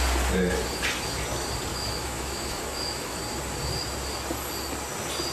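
A cricket chirping steadily, a short high chirp about twice a second.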